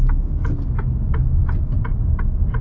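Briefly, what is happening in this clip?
Inside a Mercedes Actros truck cab: the turn indicator ticks rapidly and evenly.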